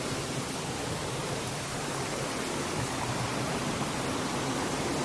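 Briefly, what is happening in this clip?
Thunderstorm: steady rain hissing with rolls of thunder rumbling in several times.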